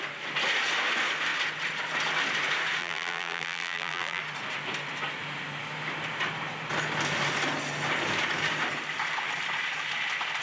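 Komatsu PC390 excavator with a demolition grapple tearing into a brick wall: a steady diesel engine drone under continuous crunching, scraping and clattering of breaking brick and falling debris.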